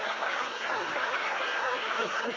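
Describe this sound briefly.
Studio audience applauding and laughing at length after a joke, a steady wash of clapping throughout.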